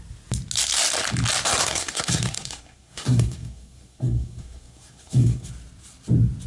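Foil booster pack of Yu-Gi-Oh! trading cards being torn open, a loud crackling crinkle lasting about two seconds, followed by soft handling sounds of the cards about once a second.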